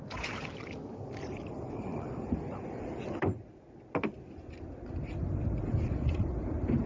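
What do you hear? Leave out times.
Water noise around a small fishing boat.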